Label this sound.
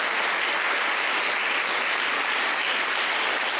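applause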